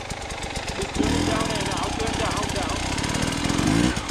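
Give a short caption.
Enduro dirt bike engine revving unevenly, rising and falling, as the bike is ridden and pushed up a steep muddy slope. Voices are heard over it.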